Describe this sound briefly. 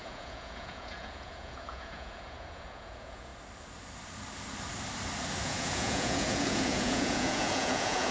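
Electric-locomotive-hauled passenger trains passing at speed close to the track: a steady rushing rumble of wheels on rail.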